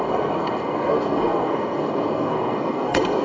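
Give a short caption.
Steady murmur of a ballpark crowd.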